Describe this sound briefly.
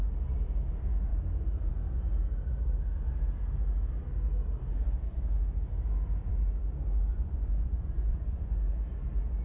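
Steady low rumble with a faint even hiss: the background noise of a large indoor mall space.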